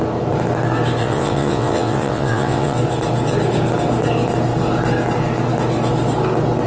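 Colored pencil scratching on paper in a steady run of quick, short shading strokes, with a sharp tick about six and a half seconds in. A faint steady hum sits underneath.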